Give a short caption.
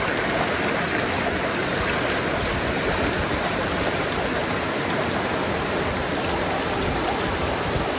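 Shallow mountain river running fast over rocks and small rapids: a steady, even rush of water.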